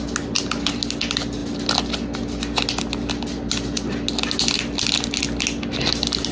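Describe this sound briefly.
Small plastic bag crinkling and crackling in a run of quick, irregular clicks as fingers pick and tug at it to work a tiny toy miniature out.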